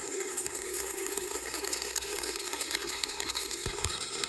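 Electric welding arc from a Bestarc MIG145 inverter welder crackling and sizzling steadily as a bead is run on steel square tubing, with a steady hum underneath.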